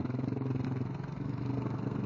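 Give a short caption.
2021 Husqvarna 701 Supermoto's single-cylinder four-stroke engine with a Wings exhaust, ridden at varying throttle.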